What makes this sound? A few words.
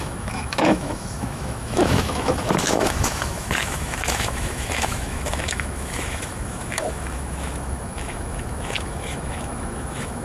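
golf club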